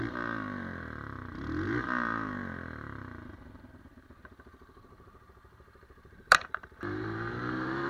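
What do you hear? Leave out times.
Brixton BX 125 R's single-cylinder four-stroke engine revved in short blips while standing, each one a quick rise and fall in pitch, six in all, idling with a light clatter in between.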